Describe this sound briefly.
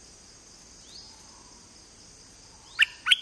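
Caged decoy stripe-throated bulbul singing in bursts of quick, short notes.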